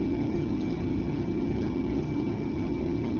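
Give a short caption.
A small dog chewing a chew stick: faint, irregular clicks of its jaws and teeth over a steady hum.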